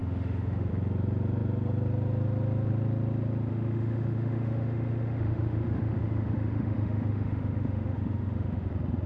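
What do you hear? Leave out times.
Honda CB500F's parallel-twin engine on its stock exhaust, heard from on board while riding at a steady pace.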